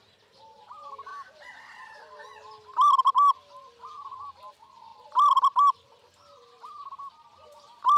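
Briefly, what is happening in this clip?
Zebra dove (perkutut) cooing.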